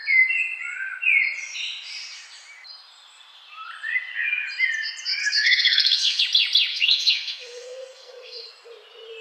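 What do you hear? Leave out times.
Birds singing.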